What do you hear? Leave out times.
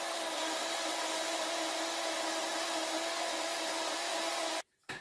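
Countertop blender running at one steady speed, mixing a liquid cake batter of milk, eggs, sugar, cornmeal and flour.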